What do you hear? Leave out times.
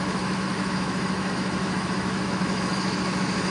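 Circular sawmill running steadily, its power unit and big circular head saw spinning with a steady hum that does not change in level.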